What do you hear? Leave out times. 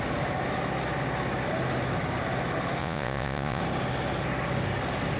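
Fishing boat engines running steadily under way, over the constant rush of water and spray along the hulls.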